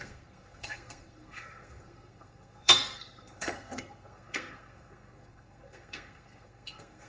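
Fork and knife clicking against a plate while cutting into a piece of chicken: a string of light clinks, the sharpest and loudest one ringing briefly about two and a half seconds in.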